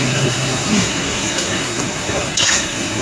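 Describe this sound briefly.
Workshop background noise with faint distant voices.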